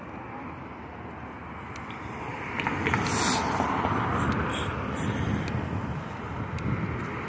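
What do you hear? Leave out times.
City street traffic.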